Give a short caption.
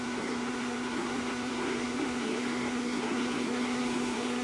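A Dodge Charger muscle car doing a burnout: the engine is held at steady high revs while the spinning rear tyre hisses. It fades in slowly from very quiet to loud.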